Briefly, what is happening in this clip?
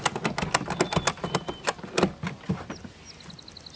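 Irregular knocks, clanks and thuds with some scraping as filled propane tanks are handled and set into place on the camper trailer's tongue.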